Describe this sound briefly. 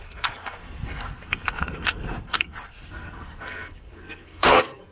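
Sig Sauer P365 9mm pistol firing a course of fire, about seventeen shots.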